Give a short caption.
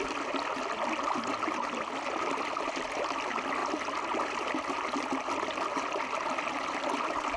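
Small rocky mountain stream rushing and splashing over and between boulders, heard close to the water's surface; a steady, even stream of water noise.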